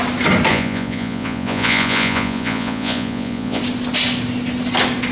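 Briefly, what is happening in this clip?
Guide rails of a vertical roller mosquito screen knocking and clicking as they are handled and slotted into the seat under the screen's cassette: a scattered series of light knocks.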